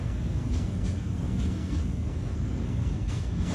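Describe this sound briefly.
KRL electric commuter train running along the track.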